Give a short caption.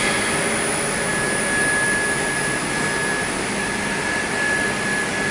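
Steady hum and whir of running industrial machinery.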